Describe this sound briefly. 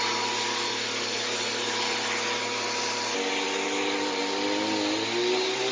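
Bissell PowerForce bagless upright vacuum running on carpet.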